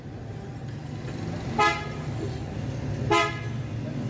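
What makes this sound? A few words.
car horn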